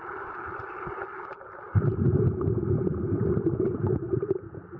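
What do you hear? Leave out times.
Underwater sound picked up by a submerged camera.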